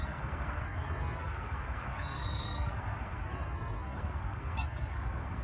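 Steady wind rumble on the microphone, with a short high squeak about every second and a half from the playground swing's chain hangers as the bucket swing goes back and forth.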